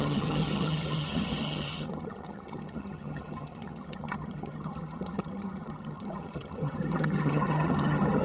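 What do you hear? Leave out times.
Scuba regulator breathing heard underwater through a GoPro housing.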